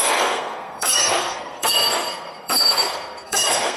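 Colt Lightweight Commander .45 ACP pistol fired five times at a slow, steady pace, a little under a second apart. Each shot is followed by the ringing clang of a steel plate target being hit.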